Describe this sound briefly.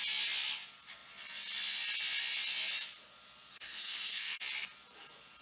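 Jet wood lathe spinning a wooden spindle while a skew chisel cuts it.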